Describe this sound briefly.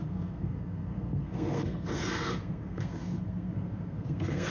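Knife dicing raw potatoes on a cutting board: about a dozen short slicing strokes and blade taps against the board, in irregular groups with brief pauses.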